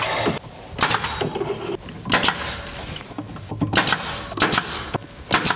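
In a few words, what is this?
brad nailer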